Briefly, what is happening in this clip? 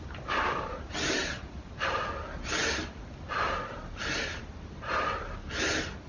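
A man breathing hard and in rhythm while doing push-ups.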